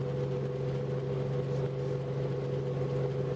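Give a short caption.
Helicopter engine and rotor drone heard from inside the cabin, a steady low hum with a higher tone above it, unchanging throughout.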